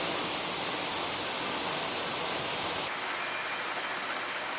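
Circular sock-knitting machines running on a knitting floor: a steady, even mechanical hiss with no rhythm to pick out. About three seconds in the sound turns thinner and higher.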